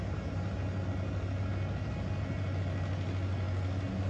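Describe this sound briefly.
Antique John Deere tractor engine running hard under load, pulling a weight-transfer sled, with a loud, steady low drone that echoes in an enclosed arena.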